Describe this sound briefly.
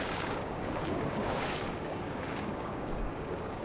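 River water rushing and lapping around a float tube held in the current, with wind buffeting the microphone.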